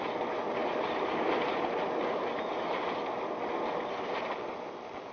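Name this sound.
wrapping machine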